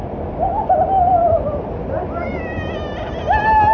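A person whooping on a water-slide ride: long drawn-out calls that fall in pitch, the loudest and longest one near the end.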